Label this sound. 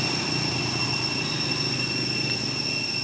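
insects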